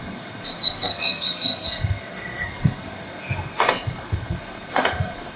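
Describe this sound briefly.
Background room sounds.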